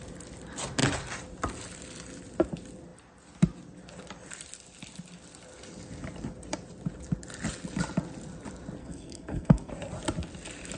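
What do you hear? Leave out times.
Pale blue textured slime being stretched, folded and pulled apart by hand, giving a run of small irregular pops and crackles with soft squishing between them.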